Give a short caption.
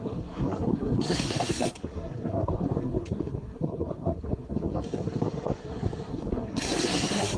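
Wind on the microphone and sea noise around a small boat.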